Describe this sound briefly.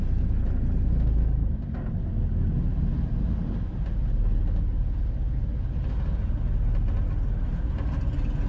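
Outrigger fishing boat's engine running steadily while the boat is under way at sea.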